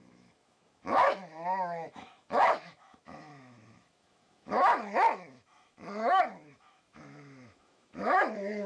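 A dog barking and growling: a string of sharp barks, about six of them, with drawn-out growls between them that rise and fall in pitch.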